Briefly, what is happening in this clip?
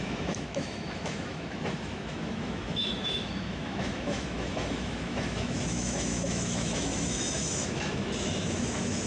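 Humsafar Express passenger coaches rolling slowly past at close range, wheels clacking over the rail joints and points, with a few short, high wheel squeals.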